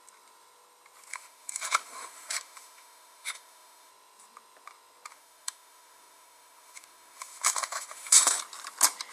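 Small plastic parts of a toy bulldozer kit clicking and rattling as it is handled and its motor wire plugged in. There are scattered clicks, busiest near the end.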